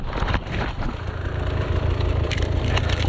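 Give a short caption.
A dirt bike and its rider crash down a steep slope through brush.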